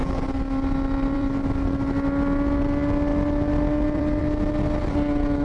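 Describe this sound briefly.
Sportbike engine running at steady, fairly high revs while cruising, heard from the rider's helmet camera over wind rush.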